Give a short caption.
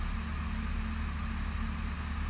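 Light aircraft's piston engine and propeller droning at a steady cruise setting, with an even rushing noise over it that does not change.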